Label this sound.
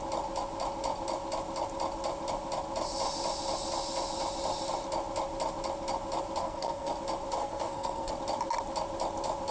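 sewing machine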